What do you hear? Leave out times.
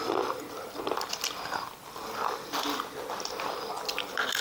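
Crisp fried chips being bitten and chewed close to the microphone: a run of irregular, sharp crunches.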